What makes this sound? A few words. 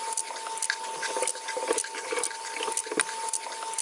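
touchscreen tapping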